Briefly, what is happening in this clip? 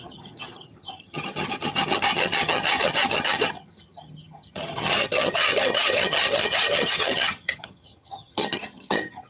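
Hand hacksaw cutting a stainless steel tube, rasping in several runs of quick back-and-forth strokes with short pauses between, as slots are cut into the tube's end.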